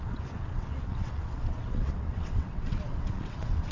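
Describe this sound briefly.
Wind rumbling on the action camera's microphone while its holder runs, with faint footfalls of running on a paved path.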